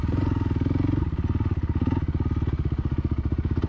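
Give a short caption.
Kawasaki KLX 300R's single-cylinder four-stroke engine running steadily and loudly as the dirt bike is ridden.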